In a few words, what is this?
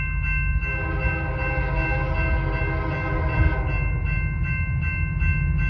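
train horn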